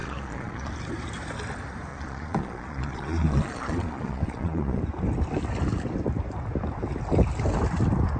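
Wind on the microphone over kayak paddles splashing and water lapping against the hull. About two and a half seconds in, the wind turns gusty and hits the microphone in uneven low thumps.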